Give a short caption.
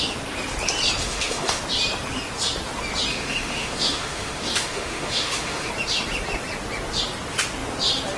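Mute swan cygnets peeping: short, high calls repeated again and again, with sharper chirps among them.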